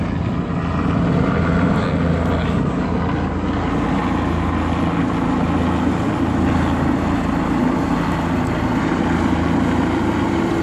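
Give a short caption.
Medical helicopter flying overhead as it comes in to land: a loud, steady engine and rotor sound.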